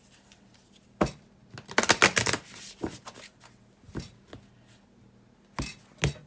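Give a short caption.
A deck of large, stiff tarot cards being shuffled by hand: irregular runs of card snaps and clicks.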